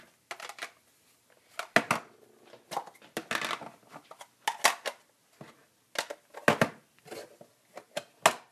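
Plastic lunch boxes being handled and nested one inside another, with irregular knocks and clatters of plastic on plastic and on a wooden tabletop, a few of them sharper, and scraping between them.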